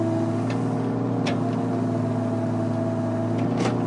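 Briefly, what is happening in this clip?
Volvo excavator's diesel engine running steadily, heard from inside the cab.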